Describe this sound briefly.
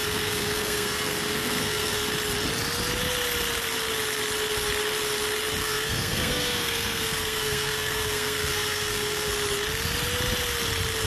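Small 4-inch angle grinder running continuously with an 80-grit flap wheel, grinding the rubber side lugs off an RC crawler tire's sidewall.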